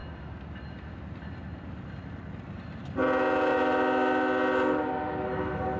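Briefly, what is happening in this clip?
Norfolk Southern freight locomotive approaching with a low diesel rumble.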